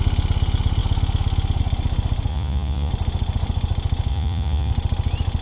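A 1976 BMW R60/6's air-cooled flat-twin engine idling steadily with an even, rapid pulse.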